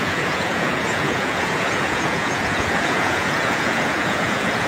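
A muddy river in flood rushing past: a steady, even rushing noise that neither rises nor falls.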